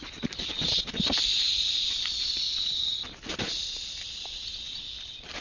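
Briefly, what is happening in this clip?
Air hissing out of an inflatable sleeping pad as it is pressed flat, in two rushes that fade.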